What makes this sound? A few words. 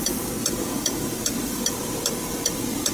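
turn signal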